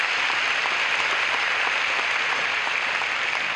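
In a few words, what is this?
audience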